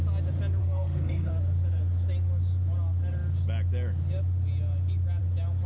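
A loud, steady low hum runs unbroken throughout, under voices talking in the background.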